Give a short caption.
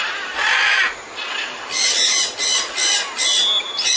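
Several birds calling over a faint steady hiss.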